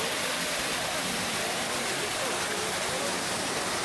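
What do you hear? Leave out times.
Water splashing steadily from a large stone fountain, Bernini's Fountain of the Four Rivers, with faint voices of a crowd underneath.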